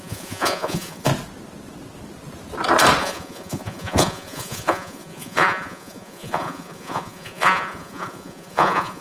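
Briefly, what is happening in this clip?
Plastic Play-Doh toy tools and dough being handled on a wooden tabletop: irregular clicks, taps and knocks.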